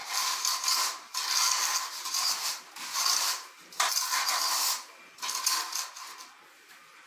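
Metal straightedge scraped back and forth over damp sand-cement mortar, screeding a level guide strip for a subfloor: about five gritty rasping strokes of a second or so each, stopping near the end.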